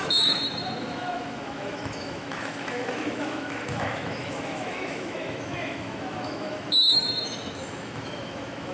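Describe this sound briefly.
A basketball bounces on a hardwood gym floor amid players' indistinct calls, echoing in a large hall.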